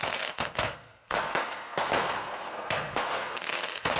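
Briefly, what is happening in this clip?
Fireworks.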